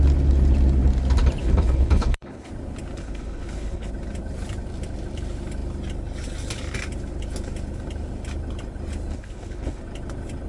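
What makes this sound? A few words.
car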